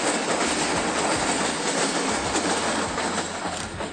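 Passenger train running along the track, heard from a coach window: a steady rumble of wheels on rails with irregular clicks at the rail joints.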